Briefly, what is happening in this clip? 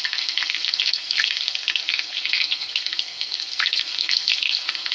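Cauliflower patties shallow-frying in oil in a pan: a steady sizzle of many small crackling pops, busier in spells. A spatula scrapes the pan as the patties are turned over.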